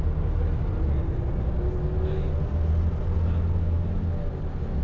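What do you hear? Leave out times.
Interior sound of a Scania L94UB city bus under way: the rear-mounted five-cylinder diesel runs steadily with a strong low rumble, heard from inside the passenger cabin.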